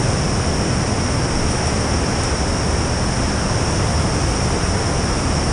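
Loud, steady roar of rushing water, with two thin, steady high-pitched whines laid over it.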